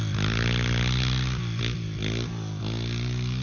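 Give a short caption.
Small four-stroke pit bike engine revving up and down over and over as it is ridden around a dirt track.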